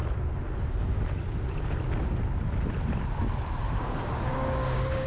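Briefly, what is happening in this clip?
Wind buffeting the microphone over the rumble of scooter wheels rolling on rough, cracked concrete sidewalk, with scattered small knocks.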